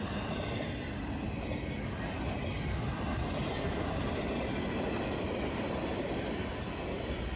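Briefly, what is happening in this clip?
Freight train cars rolling past close by: double-stack container cars, boxcars and autoracks. Their steel wheels make a steady rumble and clatter on the rails.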